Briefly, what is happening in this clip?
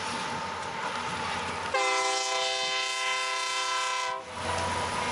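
Union Pacific diesel freight locomotives sounding their air horn in a series of long and short blasts, over the steady rumble of the engines and the wheels on the rails.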